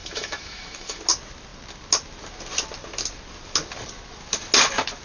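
Scissors snipping at the plastic fastenings that hold toy oars in their packaging: a few scattered sharp clicks, the loudest about four and a half seconds in.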